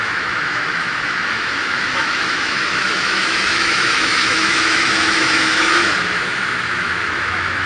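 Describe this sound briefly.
Steady outdoor background noise.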